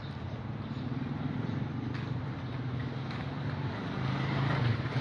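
A motor vehicle's engine running steadily as it moves along a road, its hum growing louder about a second before the end.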